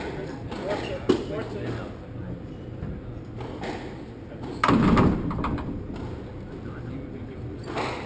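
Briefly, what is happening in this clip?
Squash rally: the ball is struck by rackets and hits the court walls in a run of sharp knocks, with low voices underneath.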